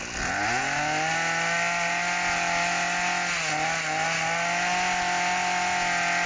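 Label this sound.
brush cutter engine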